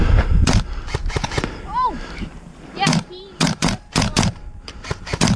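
Airsoft guns firing: a single sharp shot about half a second in, then a quick irregular run of about six sharp snaps from about two and a half seconds in.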